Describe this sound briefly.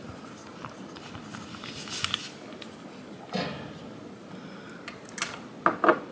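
Small clicks and taps of a nail polish bottle and its brush cap being handled, closed and set down, over faint room hiss.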